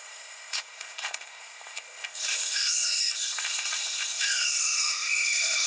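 Angle grinder with a cut-off wheel cutting steel bar stock, after a few clicks of handling. The motor's whine starts about two seconds in and drops in pitch each time the wheel bites into the metal, twice.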